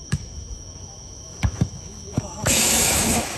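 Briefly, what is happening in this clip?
Jokgu ball being kicked and bouncing: a string of short sharp thuds.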